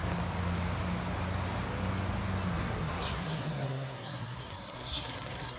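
Outdoor ambience: a low engine drone that slowly drops in pitch and fades, with short high bird chirps in the second half.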